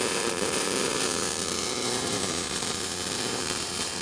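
MIG welding arc crackling steadily as a bead is run, from an Eastwood MIG 175 wire-feed welder.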